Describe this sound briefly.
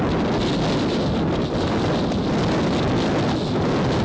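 Steady wind rush on the microphone of a Suzuki Burgman 650 scooter riding in traffic, mixed with its engine and road noise.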